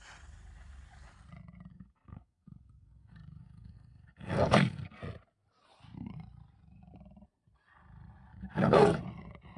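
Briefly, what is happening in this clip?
Tiger roaring.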